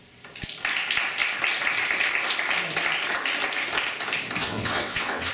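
Audience applauding, starting about half a second in after a single thud and dying down near the end.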